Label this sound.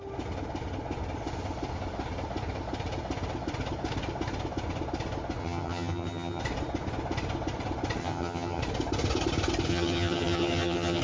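diesel locomotive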